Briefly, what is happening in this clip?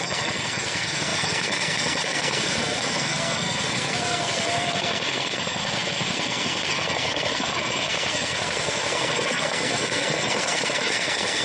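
RAF Chinook tandem-rotor helicopter hovering with underslung loads: a steady, rapid rotor chop over engine noise, with a thin high whine.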